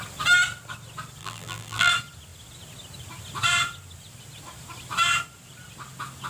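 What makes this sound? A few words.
chicken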